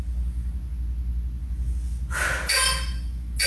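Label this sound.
breathing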